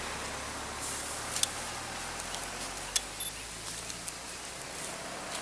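A vehicle engine idling steadily, its low hum fading after about four seconds, with two sharp clicks about a second and a half and three seconds in.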